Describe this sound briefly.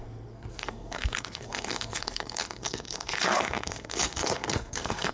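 Trading-card pack wrapper crinkling and tearing as it is handled and ripped open by hand.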